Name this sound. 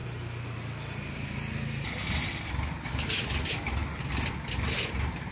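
combine harvester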